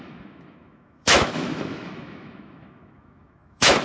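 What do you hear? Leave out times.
AR-style rifle fired semi-automatically in slow, aimed shots.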